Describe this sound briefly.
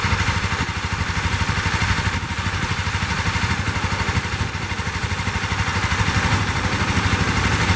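2015 Honda CBR300R's single-cylinder engine idling steadily through its stock exhaust.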